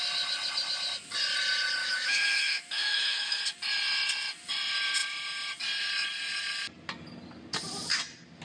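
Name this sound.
spray can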